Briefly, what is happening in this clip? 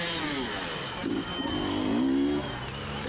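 Two-stroke enduro motorcycle engine revving up and down over and over as the throttle is opened and closed.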